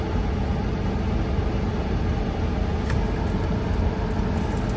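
Steady hum of a 2020 Kia Optima idling with its air-conditioning fan blowing, heard inside the cabin.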